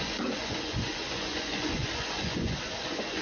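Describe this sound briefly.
Handling noises of a metal snail horn being assembled by hand.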